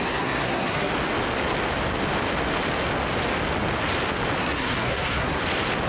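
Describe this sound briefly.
Steady loud rush of airflow and wind buffeting on a camera mounted under the wing of a ParkZone Habu electric ducted-fan RC jet in flight, with the ducted fan running underneath.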